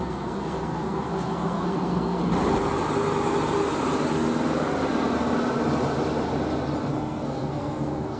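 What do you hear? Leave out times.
Heavy diesel truck traffic: a loaded Isuzu truck's diesel engine drones steadily as it passes.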